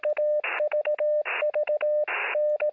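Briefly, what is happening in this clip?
Morse code sent as a steady mid-pitched beep in short and long elements, heard through a radio receiver.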